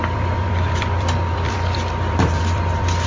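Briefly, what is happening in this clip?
Cardstock paper handled and pressed into place.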